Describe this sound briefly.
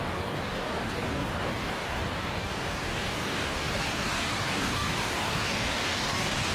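Waterfall cascading down a rock face.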